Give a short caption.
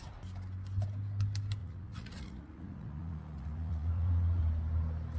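Gloved hands handling thin black plastic nursery pots and potting soil.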